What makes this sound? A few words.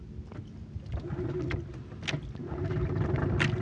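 boat engine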